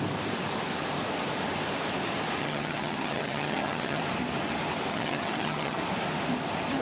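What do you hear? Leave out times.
Water churning in an apple washing machine's tank: a steady, even rushing of agitated, bubbling water with apples tumbling through it.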